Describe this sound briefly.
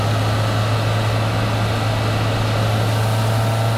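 Caterham Seven engine running at a steady cruise under an even haze of wind and road noise.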